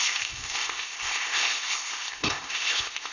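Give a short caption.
Machete chopping into the trunk of a small tree: five sharp, spaced blows.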